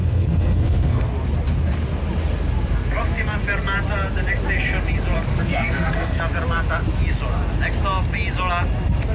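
Steady low rumble of a boat's engine with some wind on the microphone, and people's voices talking from about three seconds in until near the end. A brief knock just before the end.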